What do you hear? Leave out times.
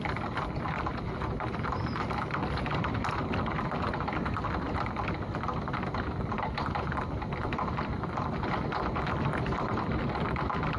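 Heavy rain hitting a window pane: a dense, irregular patter of drop hits over a steady hiss of downpour.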